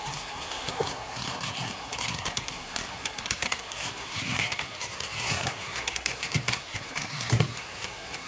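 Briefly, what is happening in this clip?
Hand-stitching thin leather: thread drawn through the holes and the leather and needle handled, a scatter of small clicks and rustles, with a few sharper knocks.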